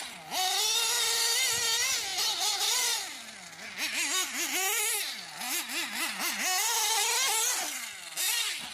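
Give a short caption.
Reds R5T nitro engine in a 1/8-scale Losi 8ight-T 3.0 truggy, revving up and down over and over.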